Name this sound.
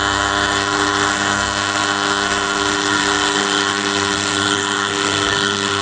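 TIG welder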